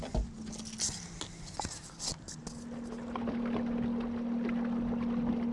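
Electric trolling motor on a small fishing boat, running with a steady hum that gets louder and stays even from about halfway through. Before that come a sharp knock and a few light clicks from handling on the boat deck.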